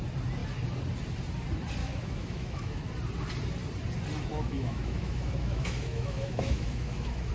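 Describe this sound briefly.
Warehouse store ambience: a steady low hum under scattered distant shoppers' voices, with a few light clicks and clatters.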